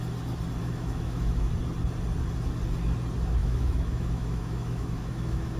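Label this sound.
room tone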